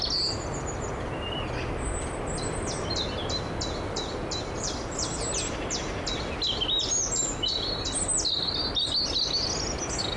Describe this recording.
Des oiseaux et la mer entendu depuis l'autre versant de la presqu'île. Birds and the sea heard from the other side of the peninsula. April 2019.